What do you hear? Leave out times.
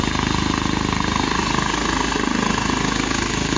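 Air ambulance helicopter sitting on the ground with its engines running: a steady turbine and rotor sound that holds level throughout.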